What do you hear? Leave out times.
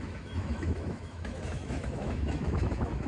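Freight train's empty grain hopper cars rolling past, wheels clacking over the rail joints with a steady rumble and scattered knocks.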